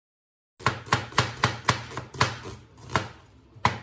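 A chef's knife slicing an onion on a plastic cutting board: sharp knocks of the blade against the board, about three to four a second. The knocks start suddenly about a second in and pause briefly near the end before resuming.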